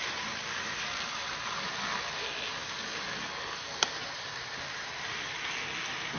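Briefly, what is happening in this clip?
Model train rolling past close by: a faint, steady running hiss of the wheels and locomotive motors.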